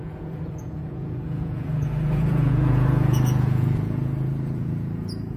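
A motor vehicle passing by, its low engine hum swelling to loudest about two and a half seconds in and then fading away.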